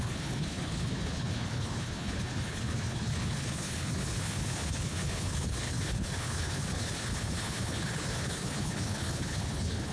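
Steady rushing hiss of grain pouring from a loading spout into a cargo ship's hold, growing brighter about three seconds in and easing near the end. Wind buffets the microphone with low rumbling thumps throughout.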